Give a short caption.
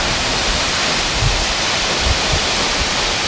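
Steady rushing of a tall mountain waterfall, a thin ribbon of water falling down a rock cliff face.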